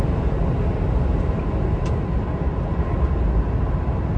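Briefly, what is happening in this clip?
Inside the cab of a 2011 Toyota FJ Cruiser cruising at about 60 mph: a steady low rumble of road, tyre and engine noise, with the 4.0-litre V6 turning at about 2,000 rpm.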